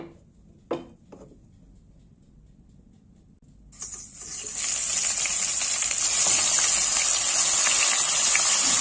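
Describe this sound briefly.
Four short clicks.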